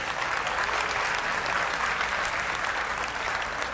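Large audience applauding, a dense, steady clapping.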